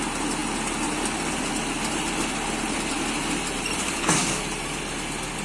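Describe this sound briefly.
Tractor diesel engine running steadily under load while driving a Jaysan JRB310 round baler that picks up and rolls straw, its rollers and pickup running.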